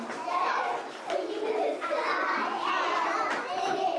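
A group of young children chattering and playing in a classroom, many high voices overlapping without a break.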